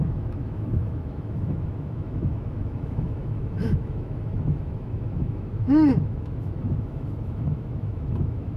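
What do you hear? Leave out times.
Steady low rumble of a car engine, heard from inside the cabin as the car idles and creeps forward into an automatic car wash bay.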